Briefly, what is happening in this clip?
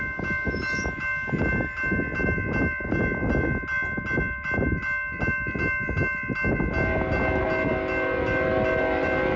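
Grade-crossing warning bell ringing steadily, with gusts of wind buffeting the microphone.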